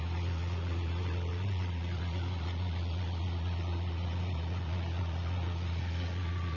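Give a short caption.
Asphalt milling machine and dump truck working at close range: a steady heavy diesel hum over the noise of the road surface being milled.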